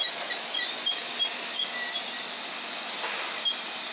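London Underground 1992 Stock tube train running past at low speed as a steady rumbling hiss, with many short high squeaks and chirps scattered through it.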